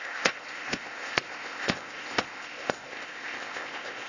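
Audience applauding, with one person's louder hand claps close to the microphone, about two a second, that stop around three seconds in while the applause goes on.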